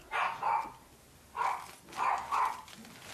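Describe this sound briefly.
Dogs barking repeatedly in short bursts.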